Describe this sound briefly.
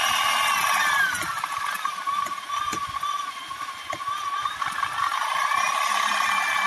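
Small handheld electric chainsaw running and cutting into a tree trunk, its motor whine dipping and rising in pitch as the chain bites into the wood.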